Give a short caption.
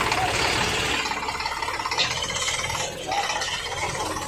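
Eicher 548 tractor's diesel engine running at idle.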